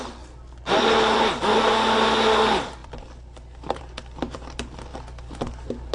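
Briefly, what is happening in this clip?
Handheld stick blender run in four short bursts, mixing a hydroxyethyl cellulose gel in a beaker; the motor holds one steady pitch in each burst and winds down as it is switched off.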